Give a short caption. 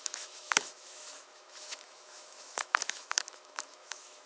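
Scattered small clicks and knocks of objects being handled.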